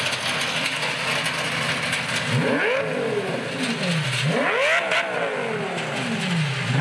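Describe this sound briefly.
Lamborghini Gallardo V10 running through a pair of five-foot cone-shaped exhaust tips, extremely loud.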